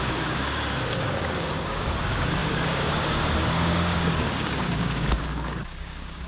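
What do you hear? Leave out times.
Jeep Wrangler engine running at low speed as it crawls through mud and over a rough forest trail.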